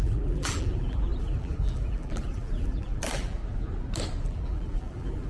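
Sharp clicks from the Tomb sentinels' drill, heel strikes and rifle handling of the changing of the guard: two close together right at the start, two more a few seconds later, over a steady low rumble.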